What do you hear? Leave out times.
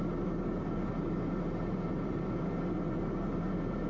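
Cabin noise of a Piper M600 single-engine turboprop in flight: a steady, loud drone from its Pratt & Whitney PT6A turbine, propeller and airflow, holding a constant pitch with no change in power.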